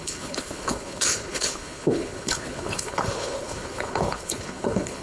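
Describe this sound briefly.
Close-miked eating sounds of rice and dal eaten by hand.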